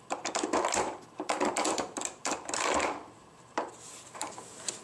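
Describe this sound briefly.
Dog pawing at a hard plastic treat-puzzle board: rapid clattering and scraping of claws on plastic, with the plastic bone-shaped pieces knocking. It comes in bursts with short pauses.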